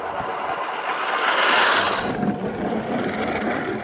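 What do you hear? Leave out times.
Radio-controlled 1/6-scale truck driving over grass, its motor and 3D-printed gearboxes whirring.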